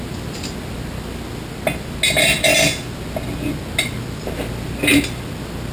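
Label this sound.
heat shield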